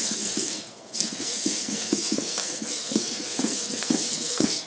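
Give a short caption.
Hobby servo motors of a small four-legged walking robot whirring and chattering as its legs move.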